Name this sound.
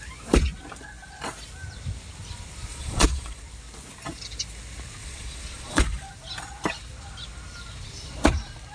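hoe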